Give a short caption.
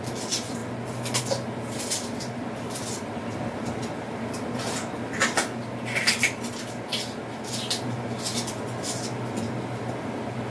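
A kitchen knife cutting onion, sweet pepper and scallion held in the hand over a bowl: irregular crisp clicks and snicks, over a steady low hum.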